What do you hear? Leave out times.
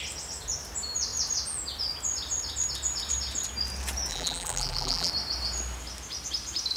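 Songbirds singing in two spells of rapid high chirps over a low outdoor rumble.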